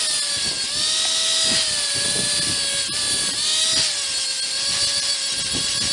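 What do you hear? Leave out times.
Electric angle grinder with a flat disc grinding a steel circular saw blade: a steady motor whine whose pitch sags each time the disc is pressed onto the steel, over a rough grinding noise.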